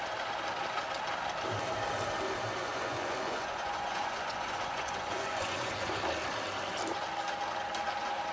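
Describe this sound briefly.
Large drill press in low gear turning a 1.5-inch drill bit through thick steel plate.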